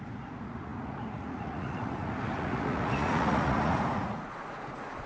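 BMW 535i GT's turbocharged straight-six and tyres swelling as the car approaches and drives past, loudest about three and a half seconds in, then dropping away abruptly.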